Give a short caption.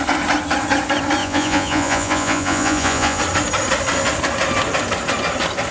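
A 5/12-scale live steam locomotive.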